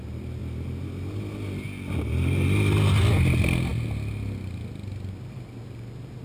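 Four-wheeler (ATV) engine approaching along the trail, passing close by about three seconds in, then fading away.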